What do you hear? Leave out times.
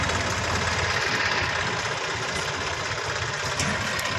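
Small red Massey Ferguson tractor's diesel engine running steadily as it pulls a rear-mounted implement through dry soil.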